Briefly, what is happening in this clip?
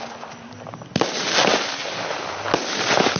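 A 120-shot sky shot cake firing shell after shell.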